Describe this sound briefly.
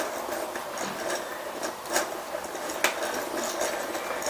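Small wooden automaton with wooden gears and a lever, worked by hand.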